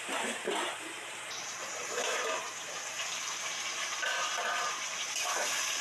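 Potato pieces frying in oil in a steel wok, with a steady sizzle from about a second in. A steel plate lid clanks on the wok and a metal spatula knocks and scrapes against it several times.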